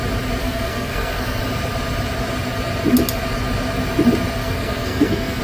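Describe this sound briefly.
Sovol SV08 3D printer printing: its toolhead cooling fans whir steadily while the stepper motors sound in short pitched chirps as the toolhead moves.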